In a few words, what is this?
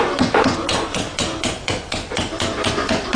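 hammer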